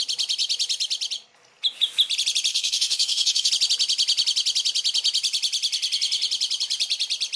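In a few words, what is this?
songbird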